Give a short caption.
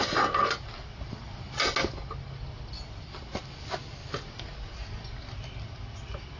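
Metal hand tools clinking and clattering as they are handled and set down.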